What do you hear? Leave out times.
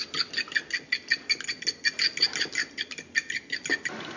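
Eggs cracked against the rim of a ceramic bowl in a few sharp taps.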